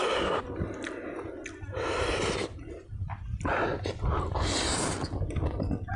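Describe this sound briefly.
Noodles being slurped in several short noisy bursts.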